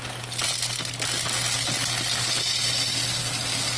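Puffed rice cereal pouring from a plastic bag into a glass measuring cup: a steady rustling hiss of falling grains and crinkling plastic that starts about half a second in.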